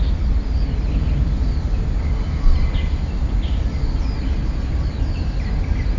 Lane, Section, Zhōngyāng North Rd, Beitou District - in the morning
Taipei City, Taiwan, 8 November